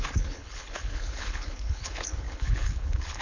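Footsteps on dry grass and soil, a few soft steps, over a low rumble on the microphone.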